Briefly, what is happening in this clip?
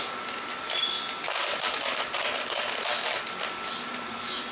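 Plastic 3x3 Rubik's cube turned by hand.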